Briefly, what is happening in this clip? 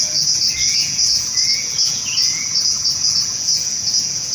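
Insects calling in a steady, high-pitched chorus.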